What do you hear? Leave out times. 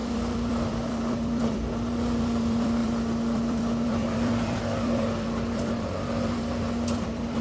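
Gas-engine leaf vacuum running steadily, sucking dry leaves from a pile through its large flexible hose: a constant engine drone with a strong steady hum.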